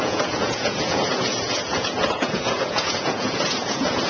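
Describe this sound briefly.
A row of AMF 82-70 automatic pinsetters running: a loud, steady mechanical clatter full of small knocks and rattles.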